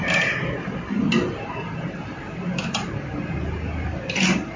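About half a dozen faint, sharp clicks at irregular intervals, two of them in a quick pair near the middle, from handling the imaging equipment.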